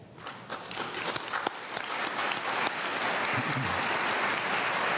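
Congregation applauding: a few scattered claps about half a second in, building within a couple of seconds into steady applause.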